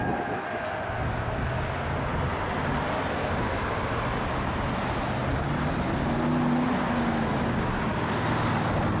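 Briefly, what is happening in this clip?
Fire engine siren on wail.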